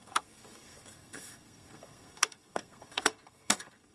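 Hard plastic clicks and taps from the toy fire truck's plastic ladder assembly as its gear is fitted into the socket in the truck body: one near the start and a quick run of four in the second half, the last the loudest.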